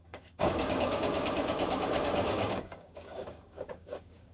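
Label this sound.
sewing machine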